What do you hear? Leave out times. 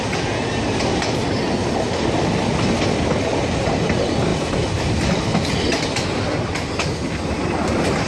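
Streetcar 6119 running along the track.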